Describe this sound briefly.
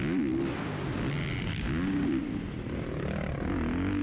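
450cc four-stroke motocross bike engine heard from on board, revving hard and dropping off over and over as the rider works the throttle through jumps and turns.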